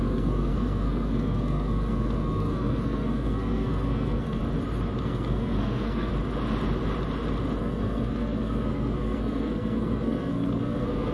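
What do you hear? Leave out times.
Fiat Panda Cross driving on a snow-covered road: a steady engine note with a low rumble and tyre and road noise. The pitch rises and falls a little as the car takes the bends.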